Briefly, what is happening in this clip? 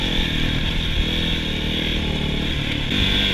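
Dirt bike engine running under way, its revs rising and falling as the throttle is worked, with a few sharp knocks along the way.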